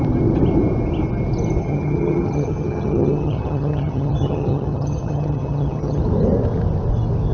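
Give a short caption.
Outdoor pond-side ambience.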